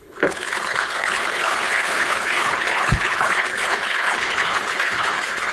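Audience applauding, starting about half a second in and dying away near the end, with a single low thump partway through.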